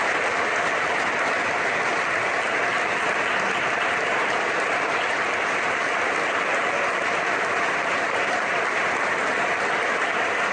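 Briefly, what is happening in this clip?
The choir's last chord fades out.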